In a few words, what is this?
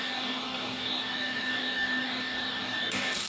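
MIG welder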